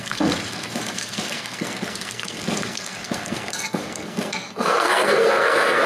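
A metal spoon stirs and scrapes a wet, grainy mixture in a bowl, with small clinks against the bowl. About four and a half seconds in, a countertop blender motor starts and runs steadily and loudly, blending the mixture.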